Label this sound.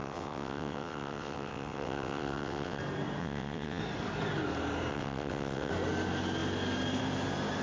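vehicle engine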